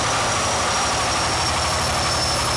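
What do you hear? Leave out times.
Old Arçelik front-loading washing machine running loud, with a heavy steady rumble and a thin high whine.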